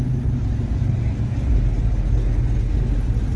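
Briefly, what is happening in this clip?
Engines of classic cars and pickups rolling slowly past one after another, a steady low rumble.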